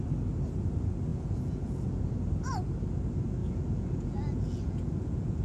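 Steady low drone of airliner cabin noise from the engines and airflow, with a few short high-pitched voice sounds over it, one falling in pitch about halfway through.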